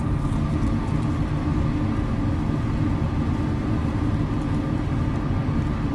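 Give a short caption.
Steady low mechanical hum and rumble with a few constant tones, unchanging throughout; the burning steel wool makes no clearly distinct sound over it.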